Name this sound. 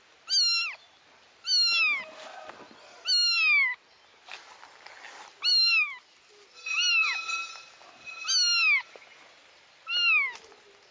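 kitten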